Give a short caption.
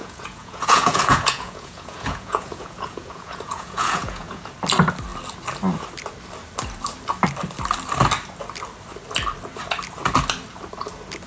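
Eating whole fried chicken wings.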